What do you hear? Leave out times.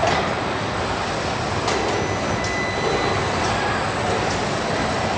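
Car body-shop assembly line running.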